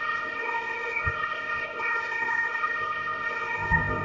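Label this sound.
siren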